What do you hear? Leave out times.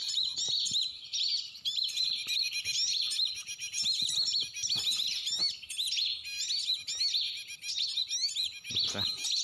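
Dense, continuous chirping and twittering of many small birds, with a few short breaks and a few faint soft knocks.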